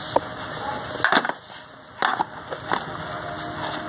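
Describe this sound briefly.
Scattered light clicks and taps of plastic dolls and doll furniture being handled and set down in a plastic toy dollhouse.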